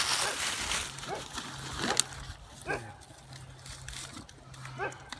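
An animal whimpering in four short calls that fall in pitch, with one sharp click a little over one and a half seconds in, over a faint low hum.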